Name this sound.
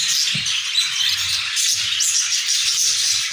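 budgerigar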